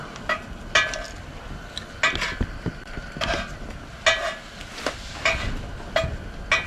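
Metal utensil striking metal cookware, about eight sharp ringing clinks at uneven intervals, typical of a spatula against a frying pan.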